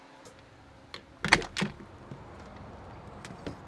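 An RV's entry door being unlatched and opened: a light click, then two sharp knocks of the latch and door about one and a half seconds in.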